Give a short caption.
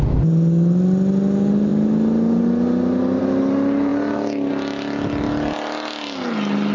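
Land Rover Discovery's 3.9-litre Rover V8 with a nice-sounding exhaust, under acceleration.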